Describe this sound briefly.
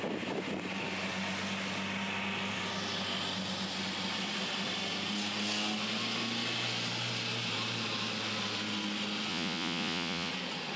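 Open dune buggy's engine running steadily while riding along, heard from inside the buggy.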